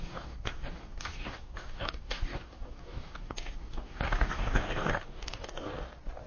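Close-up crunching of a ball of frozen shaved ice being bitten and chewed. It is a run of sharp cracks, with a denser, louder crunching bite about four and a half seconds in.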